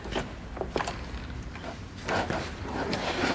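Light clicks and knocks of a detached plastic car door panel and its cables being handled, a few spread through with a small cluster about two and a half seconds in.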